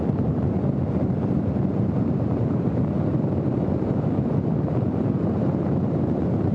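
Steady wind rush on a helmet-mounted microphone while riding, over the running of an Indian Scout Bobber Twenty's V-twin engine.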